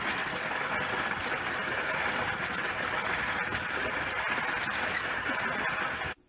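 Sled runners sliding over snow-covered lake ice: a steady scraping hiss that cuts off suddenly near the end.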